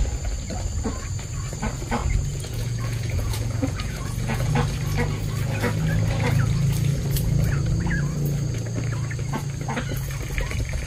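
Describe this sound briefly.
Chickens clucking.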